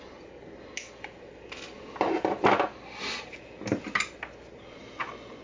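Metal side cutters being handled and set down on a wooden desk: a scatter of sharp metal clicks and knocks, loudest as a cluster in the middle.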